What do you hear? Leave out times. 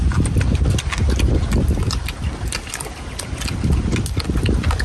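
Close-up eating sounds of roast duck: chewing and lip smacking, with many sharp, wet mouth clicks as meat is torn and eaten off the bone.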